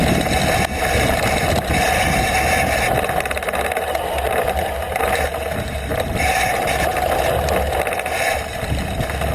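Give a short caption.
Mountain bike rolling down a dirt forest trail, picked up by a GoPro HD2 on the rider: a steady rush of wind and tyre noise with frequent knocks and rattles from the bike over bumps.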